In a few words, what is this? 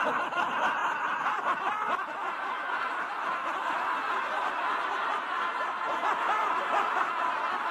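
laughter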